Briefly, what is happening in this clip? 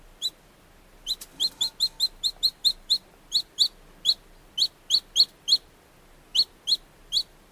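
Baby chicks peeping.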